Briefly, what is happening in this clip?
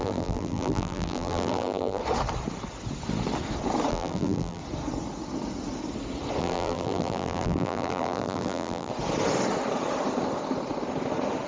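A snowboard's edge scraping over firm snow in long swells as the rider carves turns.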